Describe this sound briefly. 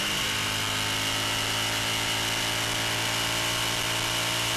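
Racing sidecar's engine at full throttle, heard from on board: the pitch climbs and drops sharply again and again as it runs through the gears. A steady rush of wind and road noise lies beneath.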